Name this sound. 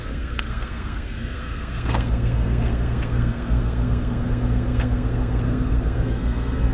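machinery hum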